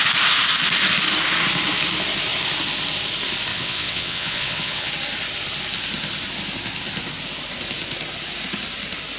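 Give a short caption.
N-gauge model train (TOMIX Kintetsu 80000 series Hinotori) running on its track: a hissing rattle of small wheels on rail and the motor.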